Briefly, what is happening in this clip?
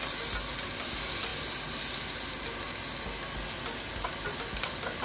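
Onions and diced peppers sizzling as they fry in oil in a pot, with a few light knocks.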